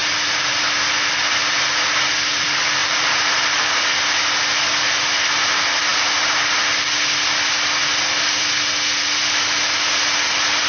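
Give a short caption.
Vevor 210A TIG welder arc hissing steadily while a bead is laid on steel plate and filler rod is fed in, with a faint steady hum underneath.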